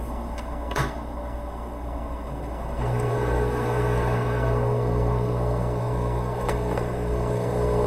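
A sharp click about a second in, then the espresso machine's pump starts about three seconds in and runs with a steady hum, pushing water through the coffee puck as the shot is pulled.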